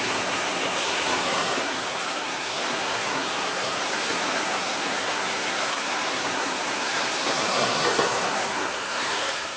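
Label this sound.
ocean waves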